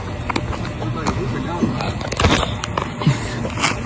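A basketball bouncing on a hard outdoor court, a few uneven thumps with the loudest about halfway through, over faint background voices.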